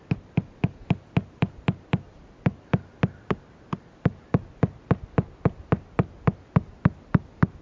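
A tent peg being hammered into the ground with steady, sharp blows, about four a second, stopping just before the end.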